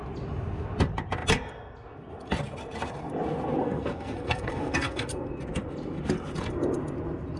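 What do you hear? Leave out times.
Irregular metal clicks and scrapes of pliers gripping and twisting the electrical whip's conduit fitting on an air-conditioner condenser unit, the whole fitting turning instead of loosening.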